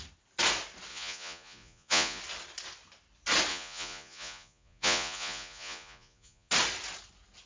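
Plastic carrier bag crinkling as it is tossed up and caught one-handed: five sharp rustles about a second and a half apart.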